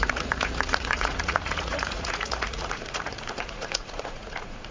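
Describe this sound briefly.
An audience clapping.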